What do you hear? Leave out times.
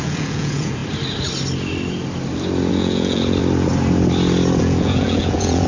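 Electric drive of a Vaterra Twin Hammers RC rock crawler running as it struggles over loose rocks.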